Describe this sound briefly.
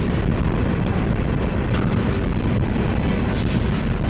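Covered hopper cars of a freight train being shoved slowly past, steel wheels rolling and clattering on the rails, with heavy wind noise on the microphone.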